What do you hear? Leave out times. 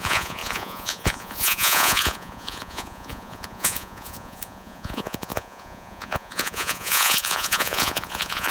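Hot Wheels blister pack being torn open: the plastic bubble crackling and the cardboard backing tearing, in irregular bursts of crinkling and sharp cracks.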